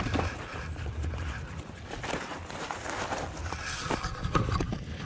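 Rustling and scuffing as mosquito netting and gear are handled over dry leaf litter, with scattered short crackles and a low rumble of movement against the microphone.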